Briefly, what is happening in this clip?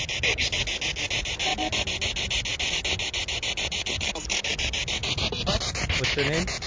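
Spirit box scanning the radio band.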